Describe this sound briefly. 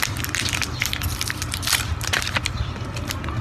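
Plastic snack wrapper crinkling as it is handled and opened, a quick run of irregular crackles.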